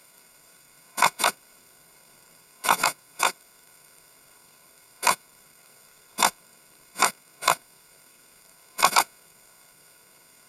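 Computer mouse clicks: about eleven short, sharp clicks at irregular intervals, several in quick pairs, with near silence between them.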